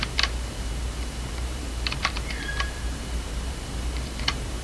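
Computer keyboard keys clicking a few times in small clusters, as in window switching with Alt+Tab, over a steady low hum.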